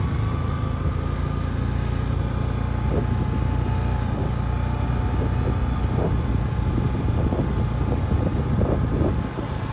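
Can-Am Outlander 650 ATV's V-twin engine running steadily while riding a woods trail, with a thin steady whine above the engine note and scattered knocks and rattles from the machine.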